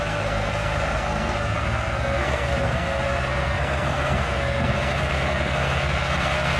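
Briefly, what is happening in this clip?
Heavy diesel engine of earthmoving machinery running steadily.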